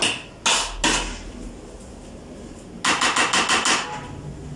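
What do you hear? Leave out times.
Clicks and knocks of a food processor's plastic bowl and lid being handled and fitted.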